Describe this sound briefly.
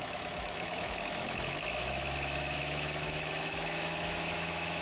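Car engine idling.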